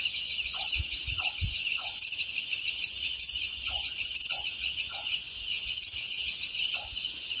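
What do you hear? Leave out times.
Night chorus of crickets and other insects: a dense, high, fast-pulsing trill, with faint short calls repeating in small groups underneath.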